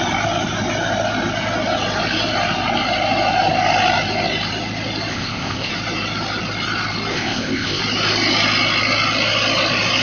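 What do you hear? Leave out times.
Mahindra Arjun 555 tractor's four-cylinder diesel engine running steadily under load, driving a rotavator that churns through flooded paddy mud.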